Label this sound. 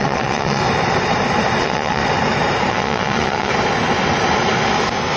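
blowtorch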